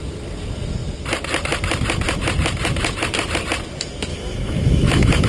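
Airsoft rifle firing a rapid string of sharp shots, about six a second for a couple of seconds, then a few more shots near the end. A low rumble builds under the last shots.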